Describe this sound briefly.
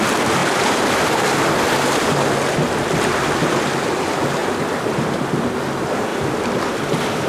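Boat with a Yamaha 250 outboard running through rough inlet water: hull wash and breaking surf over a low, steady engine drone, with wind on the microphone.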